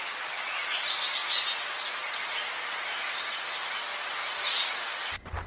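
Outdoor garden ambience: a steady hiss with birds chirping in two short bursts of quick falling chirps, about one and four seconds in. It cuts off suddenly near the end, followed by a few soft low thumps.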